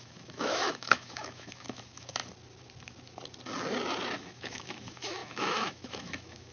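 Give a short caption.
Hands opening a hard zippered case.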